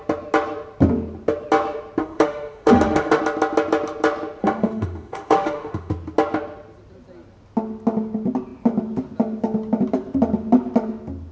lisbon, R. de Julio de Andrade
Lisbon, Portugal, 30 June 2010, ~17:00